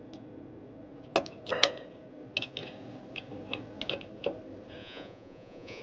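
Light metallic clicks and taps of an ignition lead's connector being fitted and threaded by hand onto a CFM56-5B engine's ignition exciter, about a dozen in an irregular scatter through the middle.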